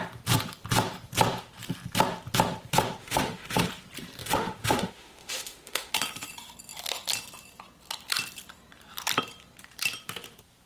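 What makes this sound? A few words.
kitchen knife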